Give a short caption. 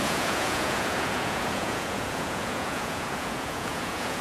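Ocean surf washing and breaking in a steady rush, with some wind on the microphone.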